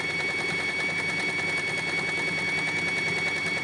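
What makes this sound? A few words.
sewing machine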